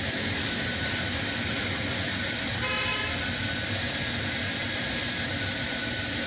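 Hose water rushing through a clogged catalytic converter and splashing onto a concrete floor, flushing out carbon as foam. A vehicle horn toots briefly about two and a half seconds in.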